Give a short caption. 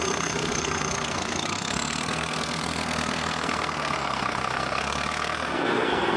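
Off-road trial truck's engine running steadily at low revs as it works through a trench.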